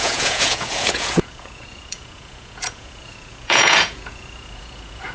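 Paper towel rubbing as grease is wiped off the demolition hammer's striker piston, then a couple of small clicks and one loud metal clink about four seconds in as the parts are handled in the open housing.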